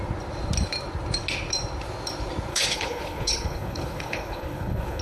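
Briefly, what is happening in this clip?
Metal motorcycle brake shoes, springs fitted, clinking and knocking against each other as they are handled in a pile: irregular sharp metallic clinks with brief ringing.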